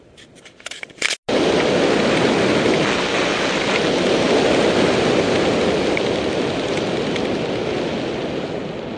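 Wind rushing over the microphone of a bicycle-mounted camera as the bike rolls along, loud at first and fading away over the last few seconds. A few sharp clicks come just before it begins.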